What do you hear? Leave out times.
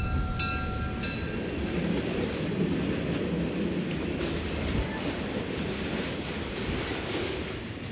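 Diesel locomotive sounds.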